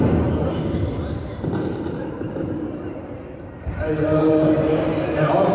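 A voice echoing through a large gym, with a basketball bouncing on the hardwood court. There is a sharp thud right at the start, and the voice grows louder about three and a half seconds in.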